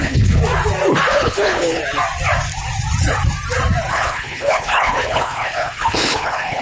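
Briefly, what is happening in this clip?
Hunting dogs barking and yelping among people's voices.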